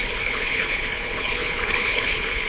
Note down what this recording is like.
contact mic at the hull of the boat, the city, the country & me: july 26, 2012